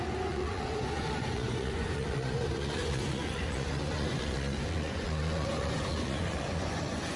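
E231 series electric commuter train pulling out and picking up speed: a faint electric motor whine rising slowly in pitch over a steady rumble of the cars rolling along the track.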